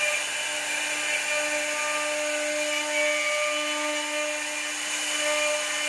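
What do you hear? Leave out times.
Multi-head rotary-axis CNC wood router running, its row of spindles carving turning wooden blanks. The spindles make a steady pitched tone over the noise of the bits cutting wood.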